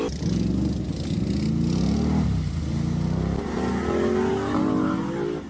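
Can-Am X mr ATV's V-twin engine revving hard under load as the quad churns through deep mud, its pitch climbing and falling with the throttle; the sound drops off suddenly near the end.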